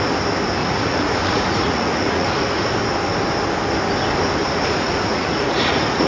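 Crickets chirping in a steady, high-pitched trill over a constant background hiss.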